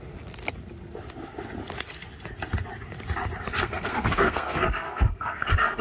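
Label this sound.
dog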